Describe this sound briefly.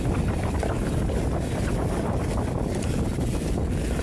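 Wind rushing over the camera microphone over the rumble of a Commencal Meta TR29 mountain bike's knobby tyres rolling fast down a dry dirt trail, with small clicks and rattles from the bike over rough ground.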